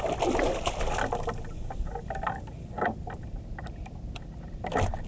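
Splashing and knocking as a gaffed dogtooth tuna is hauled out of the water into a small wooden outrigger boat, followed by scattered taps and two louder knocks against the hull, about two and a half and four and a half seconds in.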